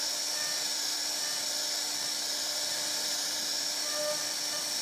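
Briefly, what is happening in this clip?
CNC router spindle whining steadily at a high pitch as its bit carves a wooden bed panel.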